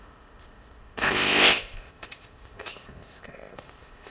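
A deck of tarot cards shuffled by hand: one loud burst of shuffling lasting about half a second just over a second in, then lighter clicks and taps of the cards.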